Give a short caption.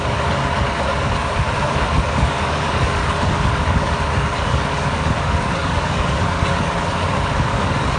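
Diesel engine of heavy earthmoving machinery running steadily, with scattered knocks and clatter now and then.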